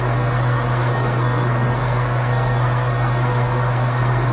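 Steady electric fan noise with a constant low hum, unchanging throughout.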